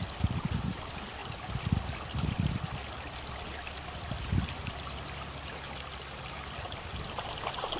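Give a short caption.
A small stream running, a steady rush of water.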